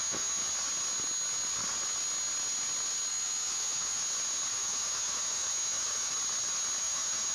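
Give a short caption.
Electric angle grinder (MODERN brand) running with a steady high whine, a flat metal ring held against its disc.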